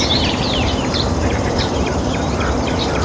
Moscow, Shipilovskyi pr. - Morning Birds, Frogs and Train
Morning, Birds, Frogs, Train, Street Traffic